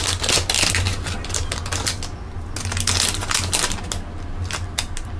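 Clear plastic parts bag crinkling and rustling in irregular spells as it is handled and opened, over a low steady hum.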